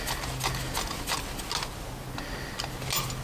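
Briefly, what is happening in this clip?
Socket ratchet clicking in short strokes as a nut is run onto the stud of a battery isolator switch: a run of light, irregular ticks.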